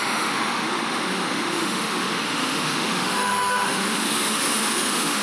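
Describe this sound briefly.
Steady outdoor background noise, an even rush with no distinct events.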